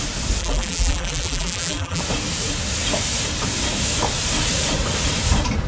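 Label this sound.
steam locomotive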